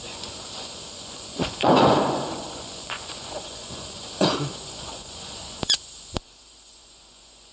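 Hushed snooker arena: low room noise broken by a few short clicks and one louder burst about one and a half seconds in that fades away. The sound cuts out abruptly about six seconds in as the recording ends.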